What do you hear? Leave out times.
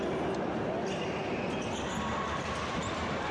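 Basketball game sounds in a large gym: a ball bouncing on the hardwood, short high sneaker squeaks, and players' shouts over a steady hall din.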